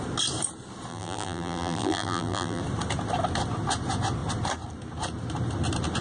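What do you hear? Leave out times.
Handling noise from a car stereo head unit and its parts: scattered clicks, knocks and scrapes of plastic and metal as they are moved and set down.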